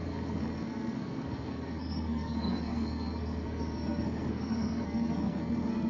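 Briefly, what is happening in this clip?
Cummins ISC straight-six diesel of a 1999 NovaBus RTS transit bus, heard from on board, running with a steady drone.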